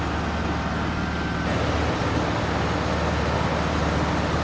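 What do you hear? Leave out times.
Haybuster hay grinder grinding round hay bales: a steady engine drone under the rushing of the grinding hay.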